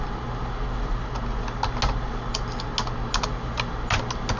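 Computer keyboard being typed on: irregular key clicks, a few a second, with one louder keystroke about four seconds in, over a low steady hum.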